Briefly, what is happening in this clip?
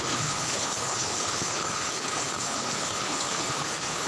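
Heavy rain pouring steadily onto the street and roofs, an even, unbroken hiss.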